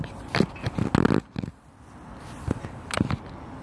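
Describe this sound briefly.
Handling knocks and scrapes from a phone being moved about and set down on gravelly tarmac.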